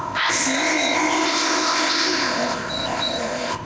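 A small quadcopter drone's propellers whining close by as it comes in to land. The steady hum drops in pitch a little past two seconds in and cuts off just before the end as the motors stop.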